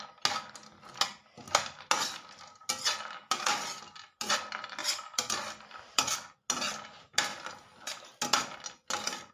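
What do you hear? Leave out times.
Metal slotted spatula scraping and clattering against a stainless steel frying pan, stirring cashews, almonds and pistachios as they roast in a little oil.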